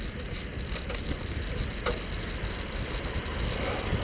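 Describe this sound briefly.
Bicycle riding on a paved path: a steady low rumble of wind and road vibration.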